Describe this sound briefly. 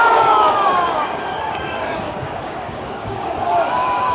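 Football fans chanting with voices gliding up and down.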